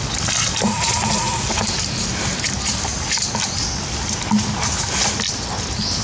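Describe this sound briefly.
Young macaques moving over tree roots and dry leaves: faint scattered rustles and taps.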